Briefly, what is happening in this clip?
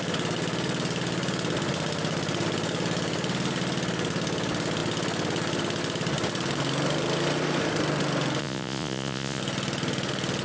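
SV150 lawnmower engine, running on a Briggs and Stratton carburettor fitted in place of its own carb and governor linkages.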